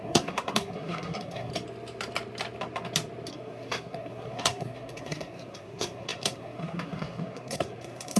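Wooden toy trains being pushed by hand along wooden track: irregular clicks and clatter of the wheels and wagons over the rail joints, over a low steady hum.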